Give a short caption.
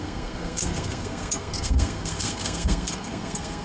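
Handling of PVC pipe parts and a plastic bag: scattered light plastic clicks and rattles.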